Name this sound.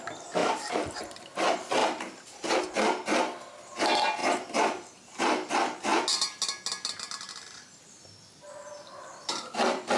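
scraping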